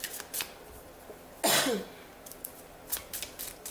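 A deck of tarot cards being shuffled by hand: a steady run of soft card clicks and snaps. About halfway through comes one short, loud vocal sound that drops in pitch.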